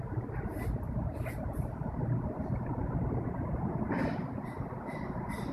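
Steady low background rumble, with a few faint clicks.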